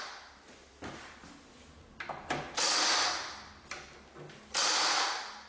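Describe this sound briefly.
Cordless drill-driver driving the screws that fix the telescope's secondary cage to its truss poles, run in three short bursts that each fade out.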